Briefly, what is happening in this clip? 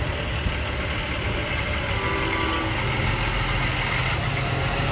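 Semi-truck race haulers driving slowly past, their diesel engines running at low speed.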